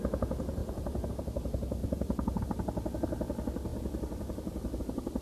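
Helicopter on a firefighting water drop, its rotor beating in a fast, steady pulse over the low drone of its engine.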